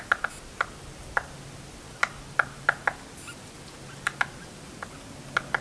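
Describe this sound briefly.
American three-toed woodpecker pecking at ponderosa pine bark as it forages.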